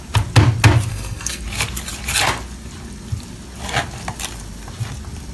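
Kitchen utensils knocking and clinking: three sharp knocks close together about half a second to half a second in, then softer, scattered taps and clinks.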